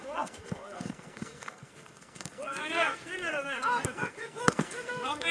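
Footballers shouting and calling to each other on the pitch, voices rising in short bursts, with a few short sharp knocks mixed in.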